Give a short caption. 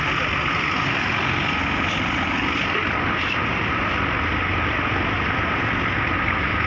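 An engine running steadily with a constant hum, unchanged throughout.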